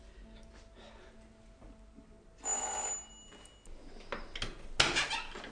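Doorbell ringing once, a short bright ring about two and a half seconds in with a high tone that lingers for about a second. About two seconds later comes a louder clatter.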